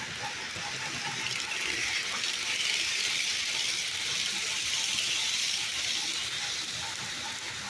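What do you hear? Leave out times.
HO scale model freight cars rolling past on sectional track: a steady rolling hiss of small metal wheels on rail with a faint, evenly repeated clicking.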